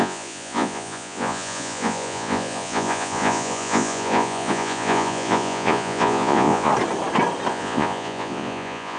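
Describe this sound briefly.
Hunslet 14-inch saddle tank steam locomotive working: regular exhaust beats over a steady hiss of steam, with clanks and rail clicks.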